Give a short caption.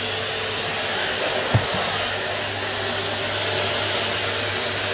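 Numatic Henry XL NVR370-11 tub vacuum cleaner running steadily as its floor tool is pushed over a laminate floor, with a steady low hum under the rushing of the suction.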